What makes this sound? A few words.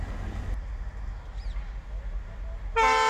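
locomotive horn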